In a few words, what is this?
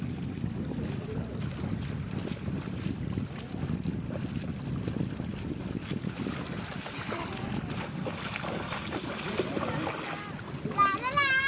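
wind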